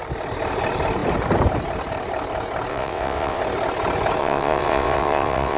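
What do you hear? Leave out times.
Mercedes-Benz SK 2544 truck's diesel engine idling steadily.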